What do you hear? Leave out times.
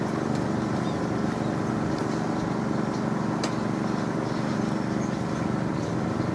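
A small engine running steadily at a constant speed.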